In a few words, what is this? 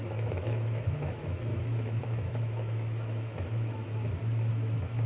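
cat toy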